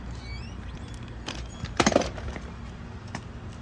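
A single loud knock or clatter about two seconds in, over a low steady rumble.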